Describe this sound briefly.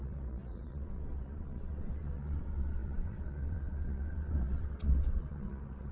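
Car cabin road noise.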